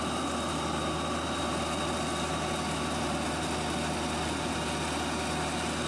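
Kubota engine of a homemade crawler-tracked tiller running steadily as the machine drives along on its tracks.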